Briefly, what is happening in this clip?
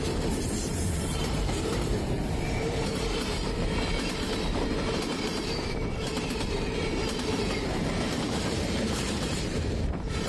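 Railroad cars rolling past, their wheels clattering and banging over a really bad spot in the track, with a steady squeal-like tone underneath.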